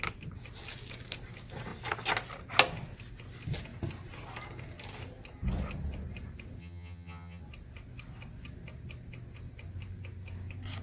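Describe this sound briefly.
Marker writing on paper: faint, irregular scratches and taps, over a steady quick ticking.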